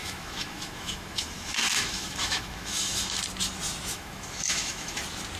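Hands handling the foam insulation around an air-conditioner pipe: scattered rustles and clicks, with one sharp loud click about one and a half seconds in, over a faint steady low hum.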